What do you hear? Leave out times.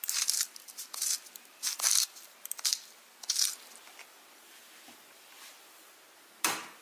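Kitchen prep sounds: short bursts of crackling grinding from a pepper mill seasoning raw oysters.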